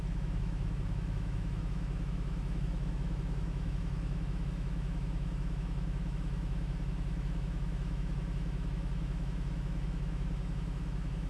Sound effects > Vehicles
Van Engine Start then Idle
Door close, engine start, then idle of 2018 Ford Transit 11 Passenger Van (US). Recorded with Zoom H1e using onboard mics sitting on short tripod near the vehicle.